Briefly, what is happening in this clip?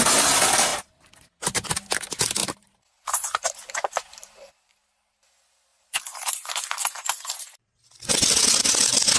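A car tyre rolling slowly over small plastic toys and toothpaste tubes, crushing them in a run of short cut-together clips.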